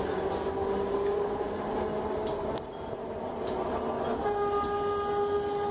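Heliopolis tram running, heard from the driver's cab: a steady rolling rumble with a few light clicks. About four and a half seconds in, a horn sounds on one steady pitch for about two seconds and cuts off sharply.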